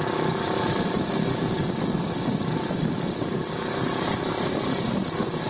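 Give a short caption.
Apollo 125cc pit bike's single-cylinder four-stroke engine running under way, heard close from the rear of the bike.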